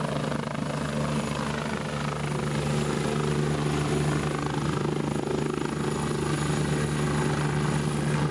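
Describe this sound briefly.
Eurocopter EC145 air-ambulance helicopter hovering low, setting down on grass and running on the ground. There is a steady rotor beat with a thin high turbine whine, holding unbroken throughout.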